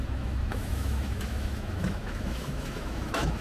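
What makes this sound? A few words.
knocking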